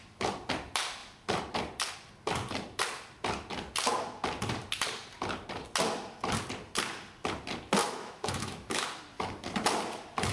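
Several basketballs dribbled on a wooden floor, bouncing in a steady rhythm of about three bounces a second. The bouncing cuts off abruptly about a second before the end.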